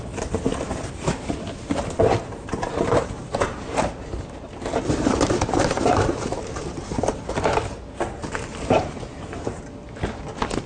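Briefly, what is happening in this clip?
Cardboard box and its packing being opened and pulled apart by hand: irregular rustling, crinkling and scraping.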